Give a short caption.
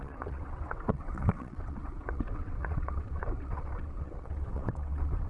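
Muffled water noise from a camera held under the lake's surface: a steady low rumble and sloshing with irregular knocks and clicks against the camera.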